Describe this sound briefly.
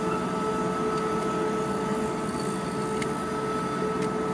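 Heavy diesel machinery running steadily, with a steady whine over the engine drone, as mobile cranes hold and lift a locomotive.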